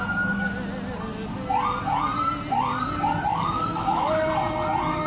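Vehicle siren in a parade sounding a long rising whoop, then a quick run of short rising whoops, about two to three a second.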